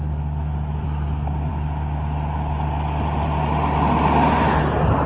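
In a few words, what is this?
car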